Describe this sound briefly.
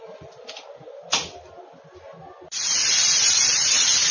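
Pressure cooker lid clattering as it is fitted and closed, with a sharp click a little later.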